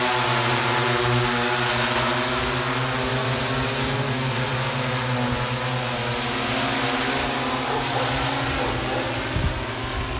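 Rotors of a large multirotor agricultural spray drone humming steadily as it hovers and flies low over the field: an even, multi-toned buzzing hum that eases slightly in the last couple of seconds.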